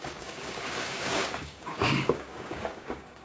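A plastic mailing bag rustling and crinkling as a cardboard shipping box is pulled out of it, in irregular surges that are loudest around the middle.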